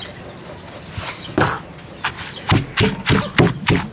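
Wooden pestle pounding chopped green chillies and sugar in a mortar: a single stroke about one and a half seconds in, then steady strokes about three a second from a little past the middle.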